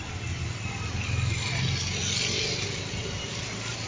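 Street traffic: a motor vehicle's engine running past with tyre noise on the road, loudest about one and a half seconds in.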